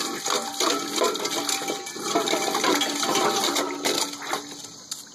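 Puppy pawing and splashing in a stainless-steel water bowl: water sloshing while the metal bowl clanks and rings with each strike. It dies down about four and a half seconds in.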